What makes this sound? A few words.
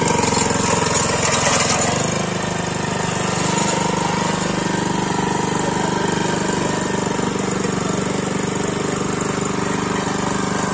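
small engine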